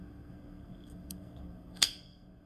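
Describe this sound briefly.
Thorburn L44 flipper folding knife flicked open and shut: four sharp metallic clicks as the blade snaps open and locks or is released, the two loudest with a brief ringing, and fainter ticks between them. A steady low hum runs underneath.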